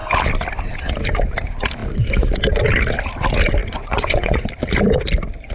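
River water splashing and trickling, with irregular knocks and a low rumble on the microphone.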